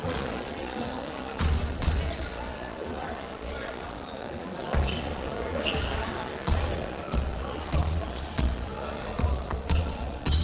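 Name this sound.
basketball bounce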